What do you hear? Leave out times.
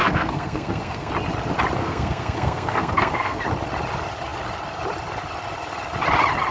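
Motorcycle on the move, its engine running under rough wind noise on the microphone.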